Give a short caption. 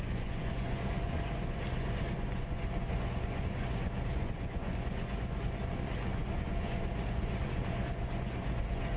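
NZR Da class diesel-electric locomotive's EMD 567 two-stroke diesel engine running steadily under power as the locomotive travels.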